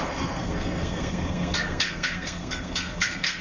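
A steady low engine hum, joined about one and a half seconds in by a fast, even series of short hissing bursts, about four a second.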